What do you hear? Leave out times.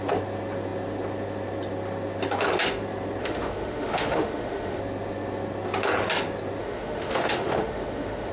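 Kindermann slide projector running with a steady hum from its fan.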